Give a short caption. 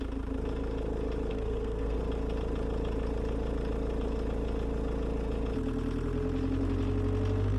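VW Rabbit's 1.6-litre turbodiesel four-cylinder heard right at the air intake.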